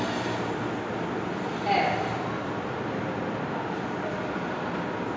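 Steady background noise with no rhythm, holding level throughout, and a short spoken syllable about one and a half seconds in.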